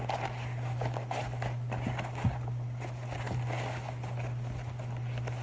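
Soft rustling and small handling knocks of a white cloth wrap and packing being handled close to the microphone, with one sharper knock about halfway through, over a steady low hum.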